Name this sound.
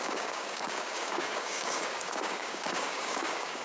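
footsteps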